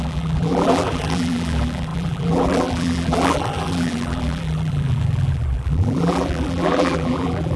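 BMW M5 E61 Touring's 5.0-litre V10 through a SuperSprint exhaust, free-revved while standing: about six sharp blips, each rising quickly and falling back slowly toward idle.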